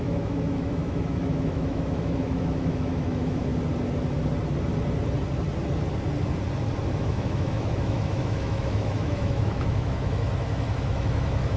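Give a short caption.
Truck's diesel engine running at raised revs to build air brake pressure.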